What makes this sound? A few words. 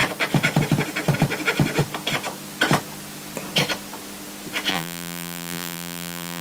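clicks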